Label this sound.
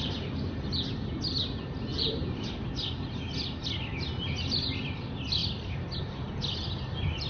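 bird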